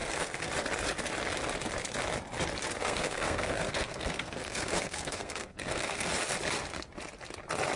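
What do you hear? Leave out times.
Thin plastic bag crinkling and rustling as plastic model-kit sprues are pulled out of it, with two brief pauses.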